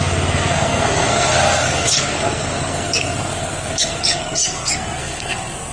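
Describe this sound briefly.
Birds chirping: many short, sharp calls scattered through, some arching up and down in pitch, over a steady high whine.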